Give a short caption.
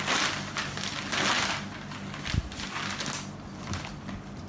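Cotton saree fabric rustling and swishing as it is unfolded and spread out by hand.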